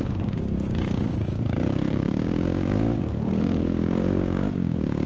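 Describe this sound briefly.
Single-cylinder trail bike engine running under load on a dirt climb.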